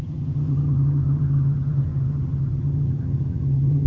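A motor running steadily, a low even hum with a few overtones that fades in over about the first second and shifts slightly in pitch near the end.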